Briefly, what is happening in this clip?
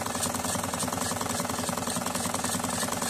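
Domestic sewing machine stitching the hem of a cotton kurti sleeve: a fast, even rattle of stitches at a steady speed.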